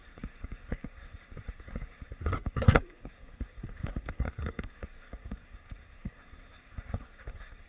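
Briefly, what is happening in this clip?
Bicycle rolling down a gravel track: steady tyre noise on the gravel with frequent irregular knocks and rattles over the bumps.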